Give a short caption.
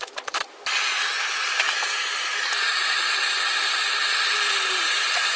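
A click lighter sparks rapidly over and over.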